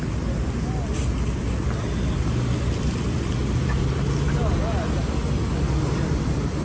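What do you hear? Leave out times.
Street traffic.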